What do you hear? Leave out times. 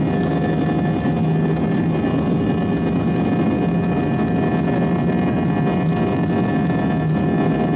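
Jet airliner cabin noise while taxiing, heard from inside the cabin: a steady engine hum with several steady whining tones over it, even in level throughout.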